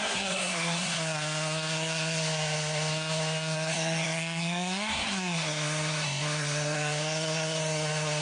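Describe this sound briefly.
Stihl MS 661 two-stroke chainsaw cutting through a log under load.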